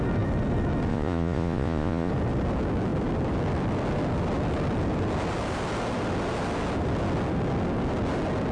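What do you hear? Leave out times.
Loud rushing wind noise on the on-board microphone of an RC Wot 4 model aeroplane in flight. The hiss swells and eases in stretches as it flies.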